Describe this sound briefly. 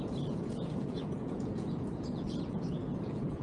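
Small songbirds chirping: many short, high chirps in quick, irregular succession, over a steady low background rumble.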